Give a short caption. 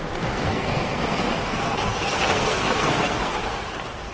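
Sea surf washing in over rocks and a pebble beach.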